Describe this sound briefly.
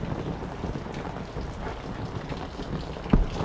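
Heavy rain falling on roofs and a paved alley, a steady hiss of drops and splashing runoff.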